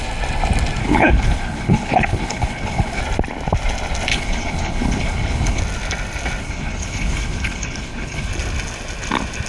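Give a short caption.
Underwater sound picked up by a diver's camera: a low rush and gurgle of moving water.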